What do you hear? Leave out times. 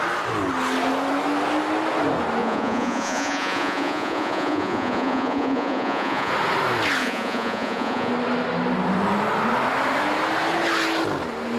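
BMW 340i's turbocharged 3.0-litre inline-six, breathing through a catless downpipe and a valved Fi Exhaust catback, accelerating hard. Its pitch climbs and drops back again several times as it shifts up through the gears.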